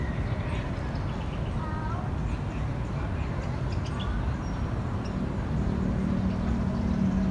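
Outdoor background noise with a few faint, short bird chirps and distant voices. A low steady hum comes in about five and a half seconds in.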